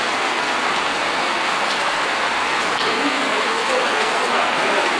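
Steady rain falling, an even hiss with scattered faint drops.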